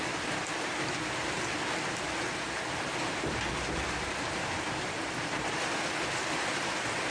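Steady hissing background noise with a few faint clicks of a spoon and fork on a plate while eating; the hiss grows slightly louder about five and a half seconds in.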